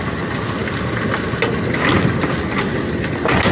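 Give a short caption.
Steady hiss of rain.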